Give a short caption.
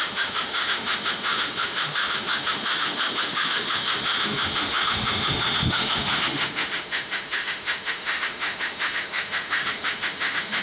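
Live-steam garden-scale Hunslet Waril Class locomotive chuffing steadily as it runs.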